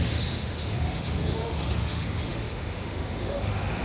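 A small songbird calling a run of about eight quick high notes, each sliding down in pitch, over the first two and a half seconds, with a low rumble on the microphone underneath.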